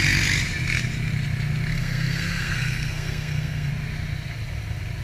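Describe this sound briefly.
Quad bike (ATV) engines idling with a steady low rumble.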